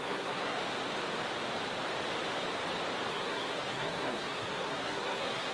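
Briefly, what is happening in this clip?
Fast, swollen river rushing over rocks in rapids.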